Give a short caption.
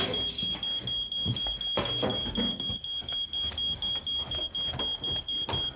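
Domestic smoke alarm sounding a shrill, rapidly pulsing beep, set off by toast burning under the grill.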